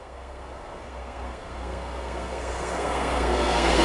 welschen ennest, hagener str, bahnübergang
an bahnübergang, nachmittags, wartend, ein fahrradfahrer schneuzt sich, durchfahrt einer einzelnen lok - aufnahme aus offenem pkw dach
soundmap nrw: social ambiences/ listen to the people - in & outdoor nearfield recordings